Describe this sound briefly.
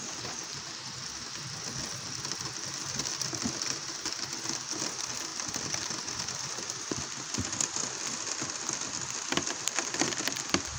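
Steady thunderstorm rain falling, with many drops ticking on nearby surfaces.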